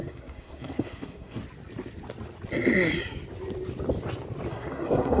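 Wind buffeting the microphone over the water noise of a small boat moving under a concrete bridge, with scattered knocks. About halfway through, a brief gliding cry rises and falls, and the noise grows louder shortly before the end.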